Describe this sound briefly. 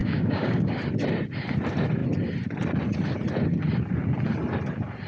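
Mountain bike descending a dirt race trail at speed: tyres on dirt and a frequent clatter and knocking of the bike over bumps.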